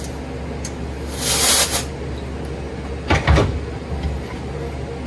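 A compressed-air blow gun gives a short hiss of about half a second into a Honda CRF450R brake caliper to push its piston out. A few sharp knocks of the metal caliper being handled follow, and another knock comes near the end.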